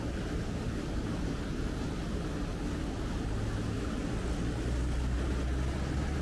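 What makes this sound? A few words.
engine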